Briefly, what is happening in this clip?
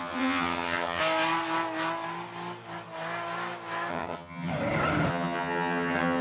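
Nissan Skyline R32 drift cars revving hard, the engine pitch rising and falling again and again as they slide, with tyres squealing.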